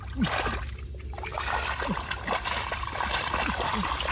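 Water splashing and trickling, with many short plops and gurgles.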